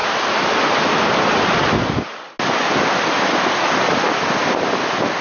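River in flood rushing and churning over a weir and rocks: a steady, dense whitewater noise. It fades away just before two seconds in and comes back suddenly at the same level.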